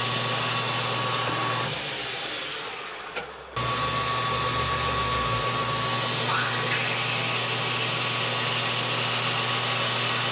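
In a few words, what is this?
lathe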